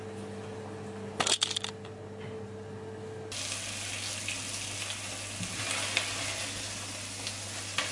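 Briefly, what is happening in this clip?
A faint steady hum with a brief cluster of clicks as oven control buttons are pressed. After a cut, a steady hiss with light scrapes and knocks as a wooden spoon serves food from a pot onto a ceramic plate.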